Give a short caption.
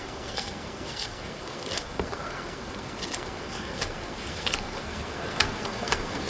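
Schrade Frontier SCHF42D knife carving dry softwood, each cut taking off a shaving with a small, sharp click, coming irregularly one after another.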